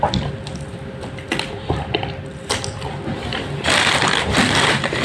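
Hand-eating from a plastic takeaway tray of chicken biryani: scattered small clicks and taps, then about four seconds in a short rustling scrape as the fingers dig into the rice and the tray.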